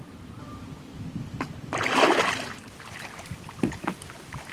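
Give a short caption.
A hooked carp splashing at the surface as it is played in close.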